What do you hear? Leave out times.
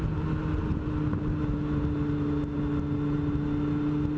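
Yamaha FZR sport motorcycle's inline-four engine running at a steady, unchanging pitch while cruising, with low wind rumble on the helmet-mounted microphone.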